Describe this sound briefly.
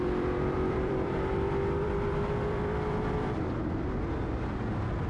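Stadium Super Truck V8 engine under race throttle.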